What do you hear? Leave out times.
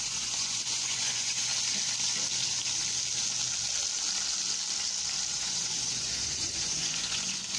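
Pork steak slices sizzling loudly in hot oil in a frying pan.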